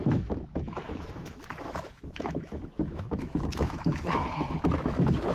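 Mullet jumping around and into a plastic fishing kayak: repeated, irregular splashes and sharp thumps as the fish strike the hull.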